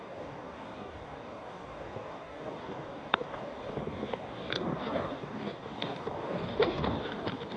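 Steady rush of river water, then from about three seconds in, irregular splashing and sloshing of water close to the microphone, with sharp clicks, growing louder towards the end.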